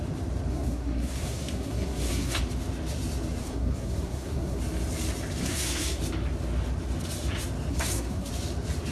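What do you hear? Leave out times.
Raw pork chunks being handled and moved into a glass bowl by gloved hands: wet squishes and scattered soft clicks over a steady low hum.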